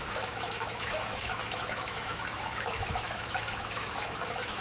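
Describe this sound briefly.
Hot spring water running from an inlet pipe into a stone bath: a steady trickling splash with small drips.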